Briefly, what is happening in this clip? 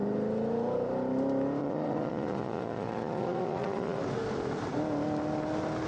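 Chevrolet Corvette C6's V8 heard from inside the cabin under hard acceleration.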